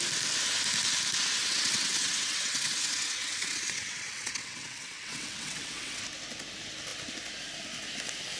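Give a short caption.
N-gauge model train (TOMIX Kintetsu 80000 series Hinotori) running on its track: a hissing rattle of small wheels on rail and the motor.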